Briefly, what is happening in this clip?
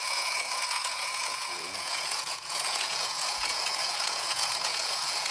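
Comandante hand coffee grinder being cranked.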